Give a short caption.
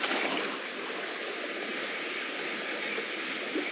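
Seawater washing and trickling against a seawall, a steady rushing.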